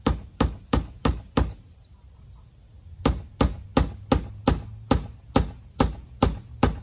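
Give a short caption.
Hammer striking, nailing short wooden blocks onto an old wooden window frame: a quick run of about seven blows, a pause.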